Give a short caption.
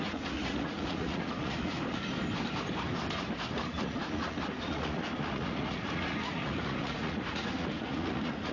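Train of passenger coaches rolling past close by, the wheels making a rapid, steady clickety-clack on the track.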